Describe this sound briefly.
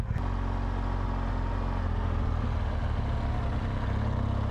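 BMW GS Adventure motorcycle engine running steadily at an even pitch.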